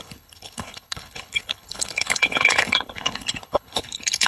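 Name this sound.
handling noise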